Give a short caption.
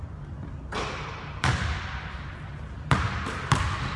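Basketball dribbled on a hardwood gym floor, with irregular bounces and thuds echoing in the large hall, and short high sneaker squeals as the players cut and stop.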